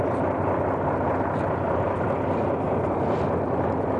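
Fire engine running steadily with its pump engaged, a constant mechanical drone with a low steady hum.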